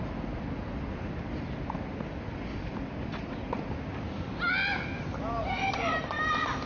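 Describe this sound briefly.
Tennis rally on a clay court.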